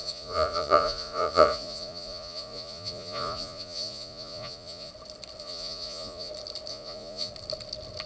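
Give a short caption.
Underwater sound picked up by a camera mounted on a speargun during a breath-hold dive: a faint steady hum with a few soft knocks.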